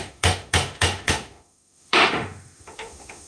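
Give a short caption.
Hammer driving a tight-fitting wheel axle through its hub and spacer on a golf trolley leg.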